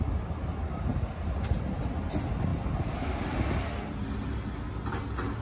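A heavy vehicle's engine running, a steady low rumble.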